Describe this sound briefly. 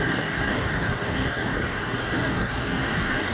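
Steady mechanical running noise from a RORO ferry's vehicle-ramp machinery as the folding ramp is lowered on its wire ropes.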